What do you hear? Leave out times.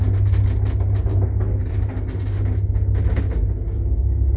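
Passenger elevator car travelling in its shaft: a steady low rumble with scattered clicks and knocks.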